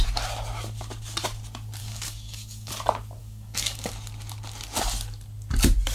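A guitar pedal's cardboard box being opened and the pedal, wrapped in a thin plastic bag, pulled out: crinkling plastic and rustling cardboard with scattered small knocks, busiest near the end.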